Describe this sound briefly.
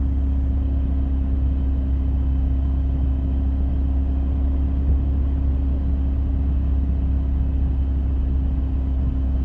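Triumph Tiger 850 Sport's inline-three engine, heard from the rider's position. Its revs fall in a long steady glide.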